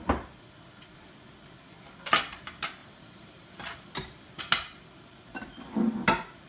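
Kitchen utensils and dishes clinking and knocking against each other: about a dozen sharp clinks at uneven intervals, with a duller knock about five and a half seconds in.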